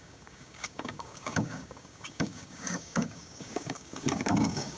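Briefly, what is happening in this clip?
Gill net being hauled by hand into a metal boat.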